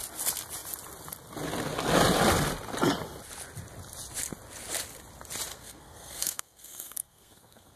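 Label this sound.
rustling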